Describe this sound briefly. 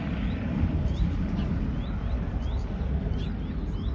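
Steady distant rumble of a departing Boeing 737-800's jet engines as it climbs away after takeoff, with small birds chirping in short, quick repeated calls over it.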